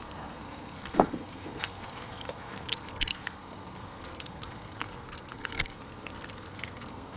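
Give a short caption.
Samoyed puppy chewing raw chicken ribs: an irregular run of sharp bony crunches and clicks.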